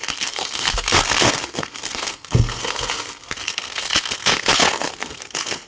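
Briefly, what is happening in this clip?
Foil trading-card pack wrappers being torn open and crumpled by hand in repeated crinkling bursts, with a few dull knocks among them.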